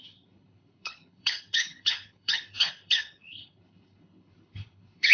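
Cockatiel chirping: a quick run of about eight short, sharp notes over two seconds, then one louder sweeping call near the end.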